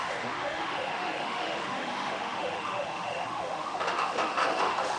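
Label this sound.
siren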